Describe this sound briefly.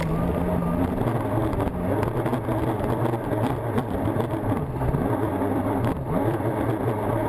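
Yamato two-stroke racing outboard of an OSY-400 tunnel boat running hard at racing speed, heard from on board with water rush and wind across the hull.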